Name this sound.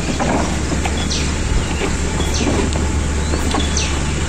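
bird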